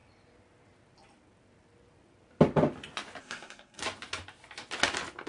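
Paper rustling and crackling as a folded sheet is pulled out and opened by hand, starting with a sharp rustle about two seconds in after a near-silent stretch.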